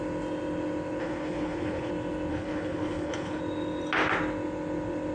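Steady electrical hum, with two quick sharp knocks of a steel spoon and serving bowl about four seconds in.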